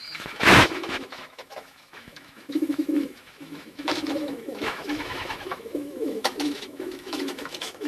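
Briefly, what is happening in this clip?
Racing pigeons cooing in a loft, with low, pulsing coos from several birds repeating throughout.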